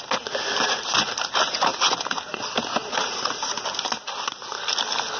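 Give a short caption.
Cardboard card boxes being shifted and handled by hand: scattered rustling and crinkling with several sharp taps and knocks.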